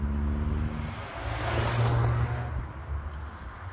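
A car driving past close by, its engine and tyre noise rising to a peak about two seconds in and then falling away, over a steady low engine note.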